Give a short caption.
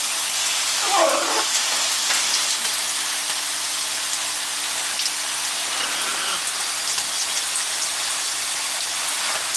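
Shower spray hissing steadily on wet macaws and the stall, with a few short macaw squawks scattered through.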